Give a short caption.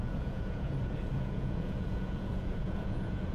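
BART train car heard from inside while running at speed: a continuous low rumble of wheels on track with a steady whining tone.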